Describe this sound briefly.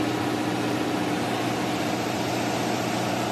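Steady drone of running machinery in a ship's engine room: an engine hum holding a few constant tones over a wash of mechanical noise.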